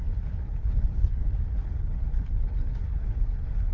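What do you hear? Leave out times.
Wind buffeting the microphone of a camera riding on a moving bicycle: a loud, steady low rumble that rises and falls a little with the gusts, with a few faint clicks.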